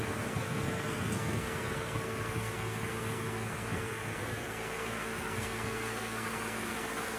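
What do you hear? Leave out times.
Road traffic passing on a busy street, over a steady engine drone from construction machinery running at the trackside worksite.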